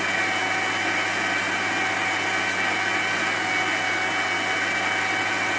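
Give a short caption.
Electric mixer-grinder motor running at a steady speed, blending a mango mixture in its jar with an even hum.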